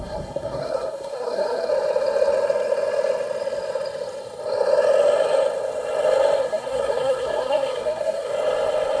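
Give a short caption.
Radio-controlled scale Volvo wheel loader running as it drives and works over crushed stone: a steady motor hum with whines that rise and fall as it manoeuvres, and a few short low thumps.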